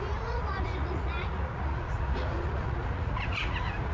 Stonehenge, Amesbury, UK - 048 In Stonehenge
Salisbury, UK